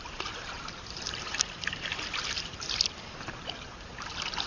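Small choppy waves lapping and splashing against the hull of an inflatable boat, with a couple of sharper splashes.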